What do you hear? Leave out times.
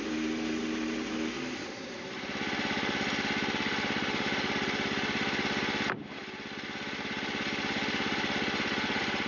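Portable bandsaw mill's engine running steadily while its band blade cuts through a cant of hard, gritty beech. The tone shifts several times.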